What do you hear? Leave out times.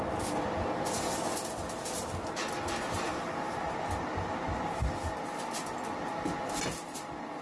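A kitchen fan running with a steady whirr and hum, while a hot foil-covered baking tray is lifted out of an oven and set down on the hob.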